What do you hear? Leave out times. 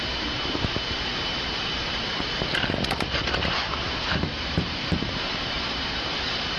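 Hamster nibbling a bok choy stem: scattered crisp clicks and crunches over a loud steady hiss with a thin high whine.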